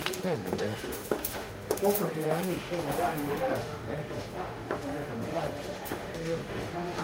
Fourni, Griechenland - Seitengasse
Am Abend in einer Seitengasse. Die Insel ist Autofrei.
Mai 2003